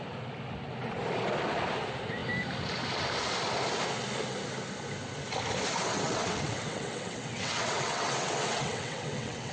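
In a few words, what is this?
ocean waves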